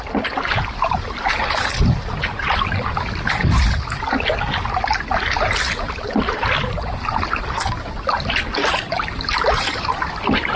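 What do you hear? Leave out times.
Carbon kayak paddle blades dipping and splashing in lake water, with water trickling and dripping against the kayak.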